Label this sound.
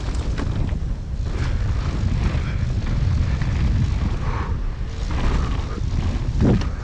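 mountain bike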